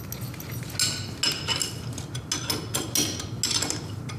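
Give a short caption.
M12 steel bolts and washers clinking against the metal mounting flange as they are fitted by hand to fasten an electric actuator to a stainless ball valve.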